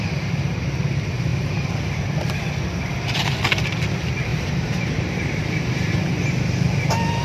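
Outdoor ambience with a steady low hum and faint hiss. A brief burst of clicking rustles comes a little over three seconds in, and a short high chirp near the end.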